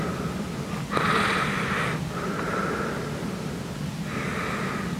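A person's breathing close to the microphone, one breath every second or two, the loudest about a second in.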